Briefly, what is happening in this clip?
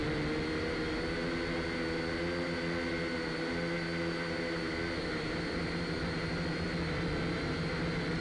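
A drone's motors and propellers whirring steadily in flight, picked up close by its own on-board camera. The whine wavers in pitch a few times as the motors change speed.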